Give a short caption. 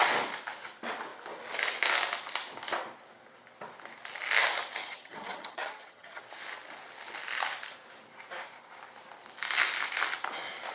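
Aluminium foil crinkling in irregular bursts as it is handled and pulled back from a fresh carbon-fibre layup.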